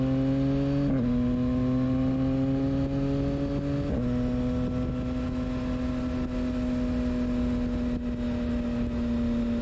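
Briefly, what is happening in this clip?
2021 Yamaha MT-09 SP's inline three-cylinder engine through a full M4 aftermarket exhaust, pulling through the gears.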